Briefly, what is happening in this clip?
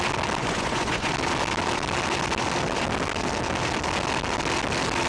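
Motorcycle cruising at a steady speed, heard from a camera on the bike: steady wind rush with a steady engine drone underneath. The camera's recording level was set slightly too high, so the sound is harsh and overdriven.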